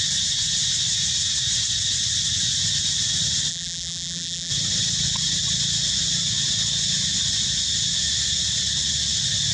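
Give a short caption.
Steady, shrill drone of an insect chorus, with a low steady hum beneath it, unchanging throughout.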